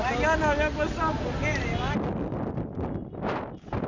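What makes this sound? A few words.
waves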